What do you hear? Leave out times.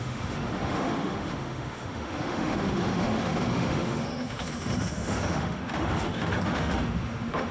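McNeilus front-loader garbage truck working a Curotto-Can arm: the diesel engine revs with the hydraulics as a cart is lifted and tipped.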